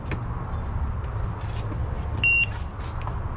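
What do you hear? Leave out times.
Short high-pitched beeps from a handheld package scanner, five in all.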